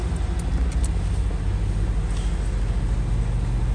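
Audi car idling, heard from inside the cabin: a steady low hum with a few light clicks near the start.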